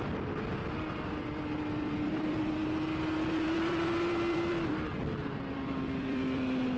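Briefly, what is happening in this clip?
BMW S1000RR inline-four superbike engine running hard in a race. Its pitch sags slowly with a couple of small drops.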